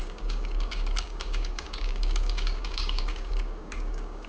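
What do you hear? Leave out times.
Typing on a computer keyboard: an uneven run of quick keystrokes, over a low steady hum.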